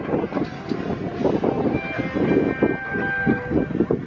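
Distant amplified band soundcheck from an outdoor amphitheater, carried across open ground as a muffled, heavy low-pitched wash with a few held notes above it.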